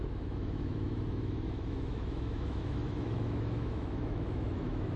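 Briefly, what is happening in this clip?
Honda X-ADV being ridden at a steady speed: a constant low rumble of engine and road noise, with a faint engine note that wavers a little in pitch.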